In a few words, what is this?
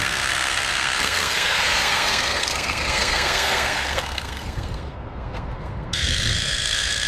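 power tool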